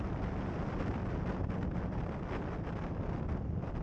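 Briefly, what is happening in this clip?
Motorcycle engine at a steady cruising note under heavy wind rush on the microphone.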